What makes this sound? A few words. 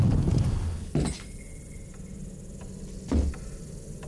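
dog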